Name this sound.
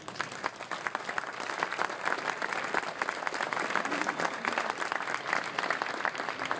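applause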